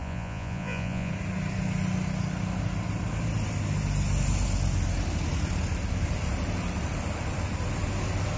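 Traffic on a steep hill road: diesel truck engines and motorcycles approach and pass with a steady low engine rumble that grows louder partway through. A short horn toot sounds about half a second in.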